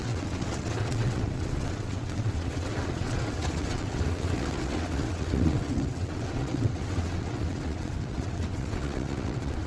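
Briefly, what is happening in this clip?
Heavy rain falling on a car's roof and windscreen, heard inside the cabin, over a steady low rumble.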